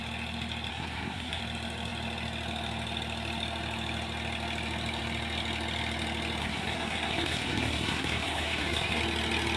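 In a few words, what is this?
tractor engine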